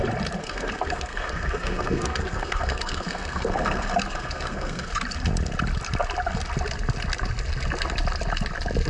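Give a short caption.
Underwater sound picked up by a submerged camera.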